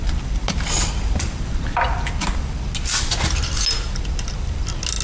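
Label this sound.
loading tools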